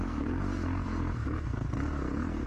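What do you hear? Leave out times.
Enduro motorcycle engine running hard on a trail ride, its pitch rising and falling with the throttle, with a few sharp knocks.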